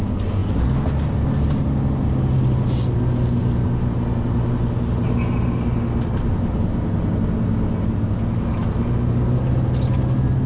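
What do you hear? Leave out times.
Mercedes-Benz Actros SLT heavy-haul truck's inline-six diesel engine running, heard from inside the cab while driving slowly over a gravel site road. The low engine note rises and falls a few times as the truck pulls and eases off, with light clicks and rattles from the cab.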